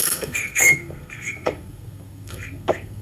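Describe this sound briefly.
A top dead center whistle in the spark plug hole of a Harley-Davidson V-twin gives short whistling chirps as the engine is turned over by hand with a ratchet wrench, along with the wrench's clicks. The whistle sounds as the rising piston pushes air out on the compression stroke, and it goes quiet as the piston nears the top.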